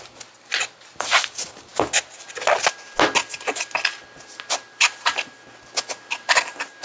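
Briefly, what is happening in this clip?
Kinetic sand being squeezed, crumbled and pressed into a hard plastic mold by hand: an irregular run of soft crunching and scraping, with sharp little clicks and taps of fingers and sand against the plastic.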